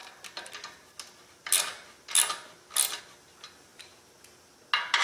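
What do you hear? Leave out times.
Hand socket ratchet clicking in short runs as clutch pressure plate bolts are brought up snug: a few separate clicks, a pause.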